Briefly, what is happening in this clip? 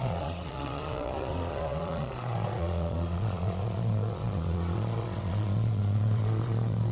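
Mud truck's engine revving hard under load, its pitch wavering up and down.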